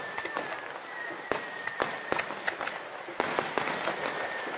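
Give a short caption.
Fireworks display.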